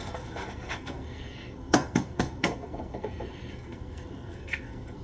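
Light clicks and handling noises at a bowl, with a quick run of four sharp taps about one and a half seconds in and one more near the end, as eggs are cracked into pancake-mix batter.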